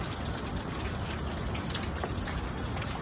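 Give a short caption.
Steady faint hiss of outdoor background noise, like running water or wind, with a few faint taps scattered through it.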